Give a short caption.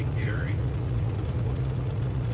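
Semi-truck's diesel engine droning steadily in the cab at highway cruising speed, a loud unbroken low hum, with faint indistinct voices over it.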